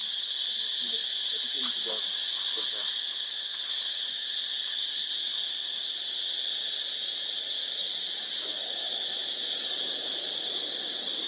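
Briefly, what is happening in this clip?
Steady, high-pitched drone of an insect chorus in the trees, unbroken throughout.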